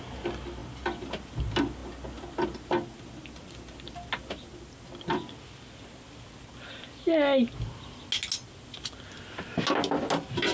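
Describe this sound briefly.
A hand file rasping on enamelled steel, cutting a groove into the bandsaw's frame housing.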